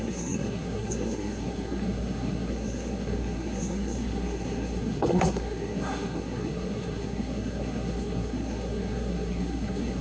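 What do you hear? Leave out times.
Steady low hum with faint hiss, broken by two brief sounds of drinking from a glass mug.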